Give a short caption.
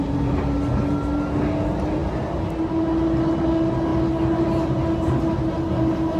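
Interior running noise of a DFW Skylink airport people-mover train in motion: a steady electric drive whine over a low rumble.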